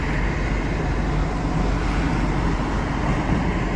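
Steady low rumble of a van idling, heard from inside its cab.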